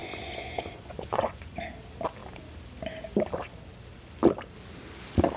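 Water being drunk from a glass: a soft sip at first, then a string of short gulping swallows.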